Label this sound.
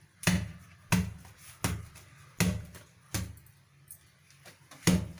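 fruit thumping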